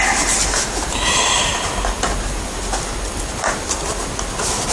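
Cardboard phone box being worked open by hand: rustling and scraping of cardboard with a few sharp clicks, the loudest about three and a half seconds in.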